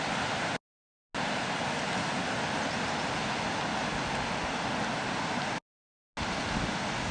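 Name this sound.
floodwater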